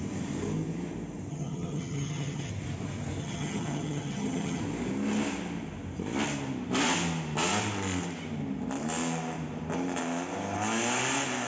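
Chevrolet Kadett GSi 2.0 naturally aspirated four-cylinder with an open 4-into-1 header and no air filter, running loud and unsteady at low speed, then blipped up and down about once a second from about halfway through.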